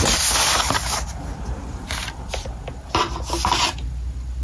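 Sheets of paper rustling and sliding as they are handled and set down on a wooden table, in short spells, loudest right at the start and again about three seconds in.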